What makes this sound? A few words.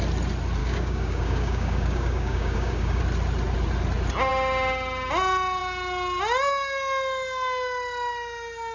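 fire engine siren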